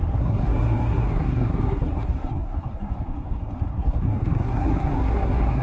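Royal Enfield Himalayan Scram 411's 411 cc single-cylinder engine running under way on a rough gravel track. The engine note rises and falls twice as the throttle is worked, with a few clattering knocks about halfway through.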